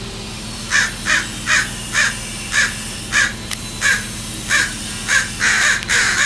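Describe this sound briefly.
Crows cawing over and over, in quick runs of short caws with brief pauses between runs: territorial calls from crows nesting in the yard.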